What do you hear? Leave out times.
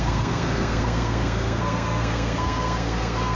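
Yanmar Vio50 mini excavator's diesel engine running steadily while its motion alarm beeps in a regular series of single-tone beeps.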